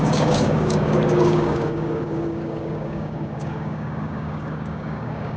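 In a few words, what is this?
fish splash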